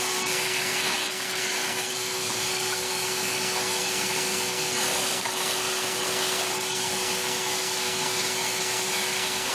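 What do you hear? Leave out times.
Vacuum cleaner switching on and running steadily with a constant hum, its hose nozzle down in the bare cylinder of an old Suzuki dirt bike, sucking out the dirt and debris that clog the exhaust port and kept locking the piston.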